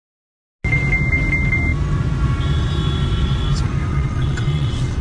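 Steady low rumble of a car driving, heard from inside the cabin, cutting in abruptly after a second of dead silence. A short, high, steady beep sounds just after it starts, and fainter high tones come and go later.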